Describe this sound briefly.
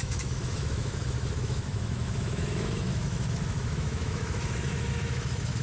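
Motorcycle engine running steadily, a dense low rumble.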